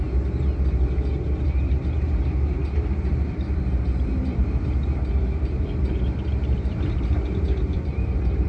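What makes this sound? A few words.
excavator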